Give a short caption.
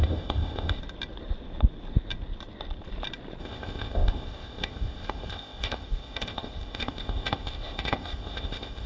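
YT Tues downhill mountain bike rolling fast over a dirt trail.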